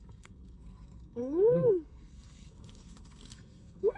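Two short hummed "mmm" sounds of enjoyment from a person eating with a full mouth, each rising then falling in pitch: a longer one about one and a half seconds in, a shorter, higher one near the end. Faint chewing in between.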